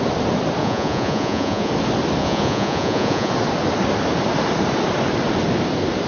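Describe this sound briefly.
Ocean surf breaking on a sandy beach.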